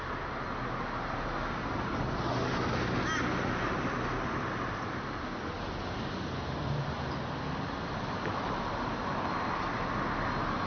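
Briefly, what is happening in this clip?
A rake of heritage railway carriages rolls slowly past, a steady rumbling hiss of wheels on track.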